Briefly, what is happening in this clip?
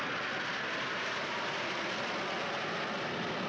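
A formation of Aermacchi MB-339 PAN jet trainers flying past, their Rolls-Royce Viper turbojets making a loud, steady jet noise.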